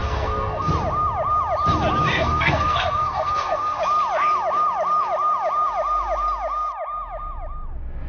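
Emergency-vehicle siren in fast yelp mode: a rapid rising-and-falling wail repeating about three times a second, which stops shortly before the end.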